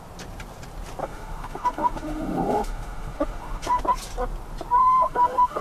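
Hen clucking: a run of short pitched calls that starts about a second in, with one lower call sliding down in pitch, and then comes more often toward the end.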